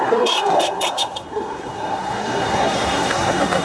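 Car horn sounding a quick run of about five short high beeps, over the running engines of cars driving slowly past and general street noise.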